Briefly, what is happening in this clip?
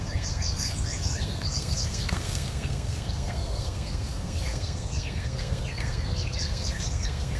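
Several birds chirping and singing outdoors, many short high chirps overlapping through the whole stretch, over a steady low rumble of background noise.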